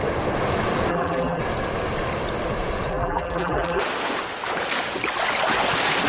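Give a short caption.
Sea water washing and lapping steadily.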